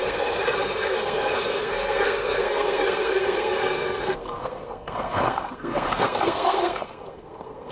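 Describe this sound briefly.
Hand ice auger boring a hole through reservoir ice.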